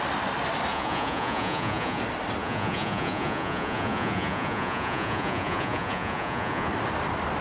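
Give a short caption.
Trams running through street traffic: a steady rumble of tram wheels on rails and road noise.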